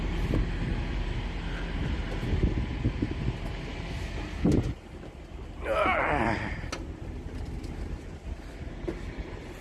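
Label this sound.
truck engine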